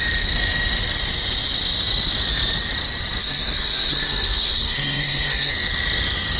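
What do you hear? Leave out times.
Small electric radio-controlled helicopter's motor and rotors whining steadily at a high pitch, the pitch wavering slightly as it flies and hovers.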